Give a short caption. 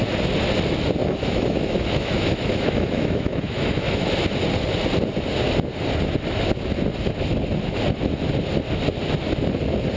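Suzuki GS500's air-cooled parallel-twin engine running steadily as the motorcycle rides along at road speed, mixed with a heavy, steady rush of wind on the bike-mounted camera's microphone.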